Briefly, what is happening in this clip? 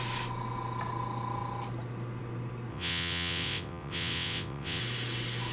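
Airbrush hissing in about a dozen short, irregular bursts as the trigger is pulled to spray small dots of thinned paint, some bursts carrying a faint whistle. A steady low hum runs underneath.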